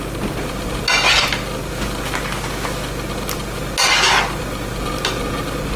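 A serving spoon clinks and scrapes against the cookware twice, about half a second in and again about three and a half seconds in, as bananas foster sauce is scooped and spooned out. Each time a sudden clink is followed by a short scrape.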